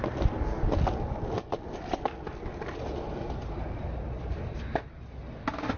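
Skateboard wheels rolling over a concrete sidewalk, clicking sharply as they cross the joints. A loud clack comes about five seconds in, then a short lull, then rougher rolling over brick pavers.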